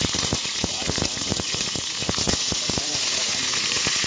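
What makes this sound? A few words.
frying meat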